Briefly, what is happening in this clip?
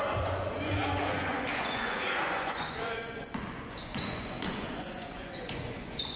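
Live basketball play in a gym hall: a ball bouncing on a hardwood court, sneakers squeaking and players calling out to each other.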